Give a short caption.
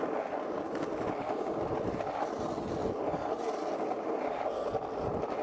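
Skateboard wheels rolling over rough street asphalt, a steady loud rumbling rush.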